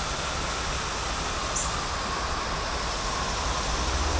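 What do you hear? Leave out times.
River water running over a riffle.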